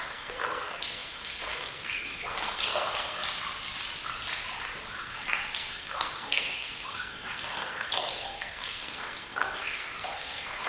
Crugey, France - Drops into the cement mine
Into the wide underground cement mine, drops are falling onto the ground, with a few particular reverb you can hear in near every big mine.
15 June 2017, ~18:00